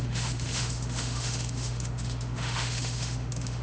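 A spoon stirring a thick, wet meat-and-cheese mixture in a bowl: soft, irregular squelching, over a steady low hum.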